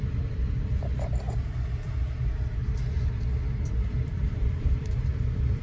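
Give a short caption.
Steady low rumble of a moving passenger train, heard from inside a sleeper carriage, with a few faint ticks over it.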